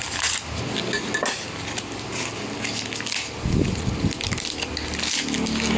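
Hands unwrapping a parcel: scattered clicks and scrapes of cardboard and plastic packaging being handled, with a louder rustle about three and a half seconds in and plastic bag crinkling near the end.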